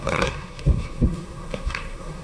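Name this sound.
playing cards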